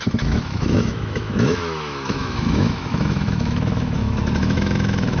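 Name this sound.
dirt bike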